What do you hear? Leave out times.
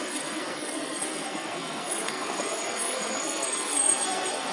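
Steady outdoor background noise, an even hiss and rumble with no distinct events, with thin high-pitched tones coming and going above it.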